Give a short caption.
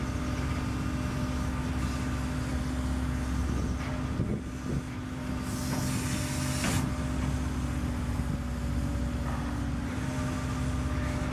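Case CX130D long reach excavator's diesel engine running steadily with its hydraulics working as it digs.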